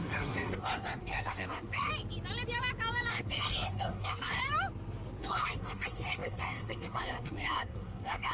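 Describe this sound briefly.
A woman talking over the steady running of a tractor engine, heard from inside the cab.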